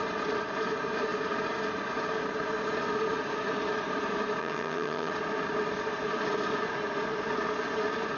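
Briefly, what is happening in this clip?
Propane flame heating an engine-manifold prop: a loud, steady roar with a constant hum in it that does not change.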